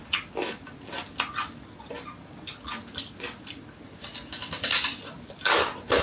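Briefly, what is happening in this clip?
Close-up chewing and biting of crispy deep-fried catfish belly.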